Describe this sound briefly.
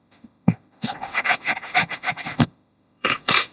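Close handling noise.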